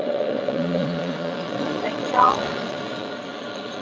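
Steady hum of factory machinery with several steady pitches, beginning with the shot.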